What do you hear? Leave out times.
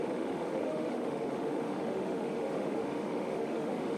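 Forge running with a loud, steady roar that starts and cuts off abruptly.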